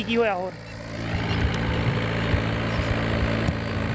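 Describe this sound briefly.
Farm tractor's diesel engine running steadily under load as it pulls a puddling implement through a flooded paddy field, with a few light knocks.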